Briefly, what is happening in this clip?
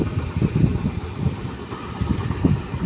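Voot VS 150 R Bp battery-powered ride-on road sweeper running as it drives across paving: a steady mechanical whir and hiss from its suction fan and brush motors over an uneven low rumble from the rotating side brushes scrubbing the ground.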